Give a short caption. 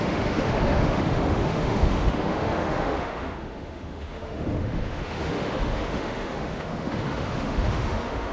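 Small sea waves breaking and washing over a pebble beach.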